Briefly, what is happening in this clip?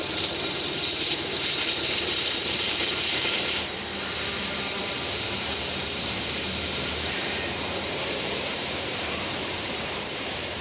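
Heavy loaded coal train crawling upgrade on curved track: steel wheels rolling and squealing on the rails.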